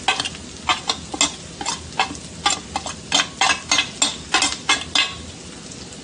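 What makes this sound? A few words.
spoon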